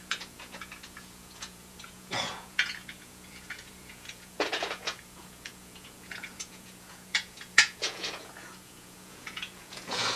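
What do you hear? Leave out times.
Scattered clicks and light clatter of small plastic Lego pieces being handled, with a few short paper rustles, over a steady low hum.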